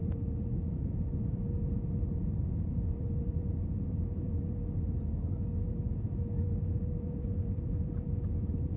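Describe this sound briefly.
Airbus A320 cabin noise on approach with the flaps out: a steady rumble of engines and airflow over the airframe, with a thin steady hum running through it.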